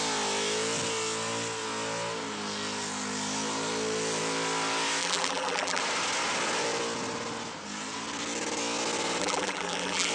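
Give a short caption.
Supercharged burnout car's engine revving hard through a long burnout. The revs are held high with the pitch wavering up and down as the throttle is worked, dropping briefly a few times.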